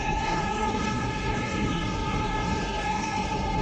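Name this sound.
train horn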